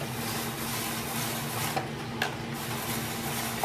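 Hand-cranked spiralizer cutting a zucchini into noodle strands: a steady mechanical sound of the crank turning and the blade cutting, with a few light clicks.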